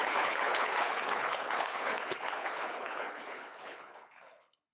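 Audience applauding, a dense patter of many hands clapping that dies away over the last couple of seconds and then cuts off just before the end.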